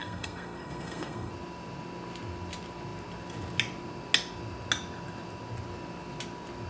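Metal spoon clinking against the inside of a glass jar while scooping out hot giardiniera: a scattered handful of sharp clicks, the three loudest a little past the middle, over a faint steady hum.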